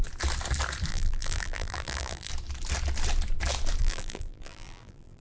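The plastic wrapper of a trading-card pack crinkling and crackling as hands tear it open and pull it apart; the crackle dies away about four seconds in.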